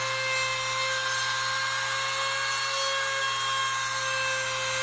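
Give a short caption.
A Makita trim router runs at a steady high whine while its bit carves decorative grooves into wood, with a cutting hiss under the tone.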